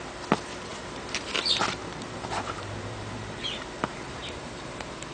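Pages of a small CD booklet being turned and handled: a few light paper rustles and two soft clicks.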